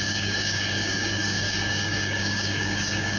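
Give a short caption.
Hot-air rework station blowing a steady hiss of air with a thin, even whine, heating a surface-mount IC at about 200 °C to soften its solder for removal.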